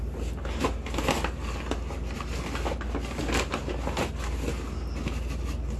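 Paper flour bag rustling and crinkling as a measuring cup is dug into the flour, in irregular crackles that thin out about four and a half seconds in.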